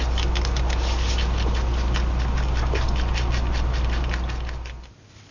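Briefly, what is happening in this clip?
Richardson's ground squirrel eating close up.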